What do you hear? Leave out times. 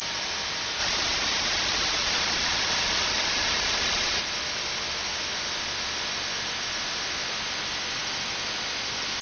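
A steady 8232 Hz sine-wave test tone: one high, pure, unbroken whistle at constant loudness.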